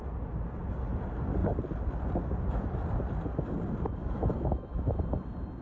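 Strong storm wind buffeting the microphone: a heavy, gusting low rumble with flapping bursts that rise and fall throughout.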